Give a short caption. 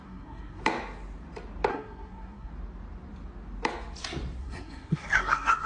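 Wooden clacks and knocks from a cat's whack-a-mole toy box as its pop-up pegs are worked and the cat swats at them. A few single knocks.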